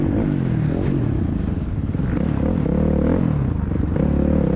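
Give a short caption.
KTM 300 SX two-stroke motocross bike engine heard from on the bike, revving up and down over and over as the throttle is worked around the track, with wind rush on the microphone.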